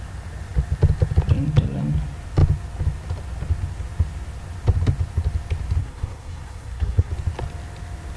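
Computer keyboard typing: irregular keystroke clicks over a low background rumble.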